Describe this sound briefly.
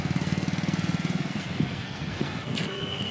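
A motorcycle engine running close by.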